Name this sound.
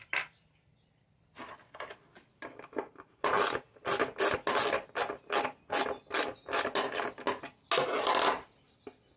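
hand tool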